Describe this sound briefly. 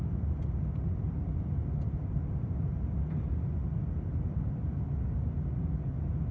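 Steady low roar of airliner cabin noise from the engines and airflow on approach.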